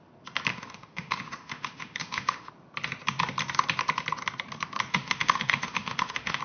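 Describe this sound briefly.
Fast typing on a Cherry MX Board 10.0 low-profile keyboard with Cherry MX Low Profile Red linear switches and slim ABS keycaps.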